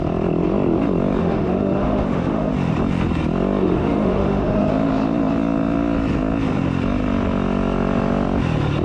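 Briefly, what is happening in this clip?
Dirt bike engine running under load while riding a trail, its pitch rising and falling again and again as the throttle opens and closes.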